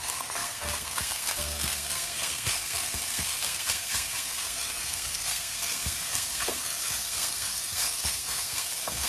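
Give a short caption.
Minced chicken breast frying in oil with garlic and chili in a nonstick frying pan, sizzling steadily while a spatula stirs and breaks it up, with many small scrapes and taps against the pan.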